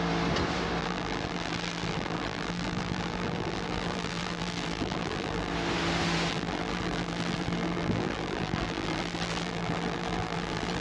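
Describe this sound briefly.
A fishing boat's engine running steadily under way.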